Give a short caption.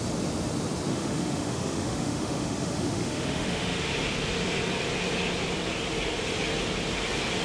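Steady rushing noise of steelmaking plant at a furnace and molten-metal pour, with a faint hum underneath.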